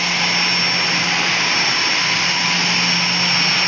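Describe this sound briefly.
Bombardier Global 6000 business jet's Rolls-Royce BR710 turbofans at taxi power, a steady high whine over a rushing hiss.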